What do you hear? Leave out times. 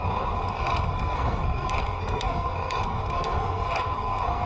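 Steady road and wind noise of a bicycle ride, picked up on the ride: a continuous low rumble and hum.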